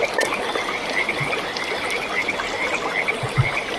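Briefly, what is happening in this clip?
Frogs calling.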